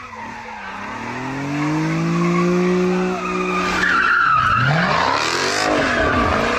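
A muscle car's engine revving hard during a burnout, with the tires spinning and squealing on the pavement. The engine climbs steadily at first; from about three and a half seconds in, the revs swing rapidly up and down under the tire squeal as the car spins donuts.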